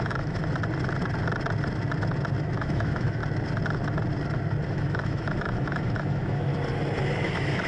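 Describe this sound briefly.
Steady drone of a vehicle's engine with road and wind noise while cruising at highway speed.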